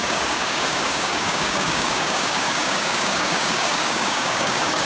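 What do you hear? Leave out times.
Rushing water: a fast, rocky stream running steadily over stones.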